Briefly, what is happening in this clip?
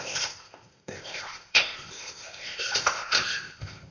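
Metal spoon stirring fried paneer and vegetables into thick gravy in a stainless steel kadai, scraping and clinking irregularly against the pan.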